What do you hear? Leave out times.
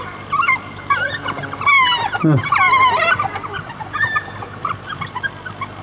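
African wild dogs twittering.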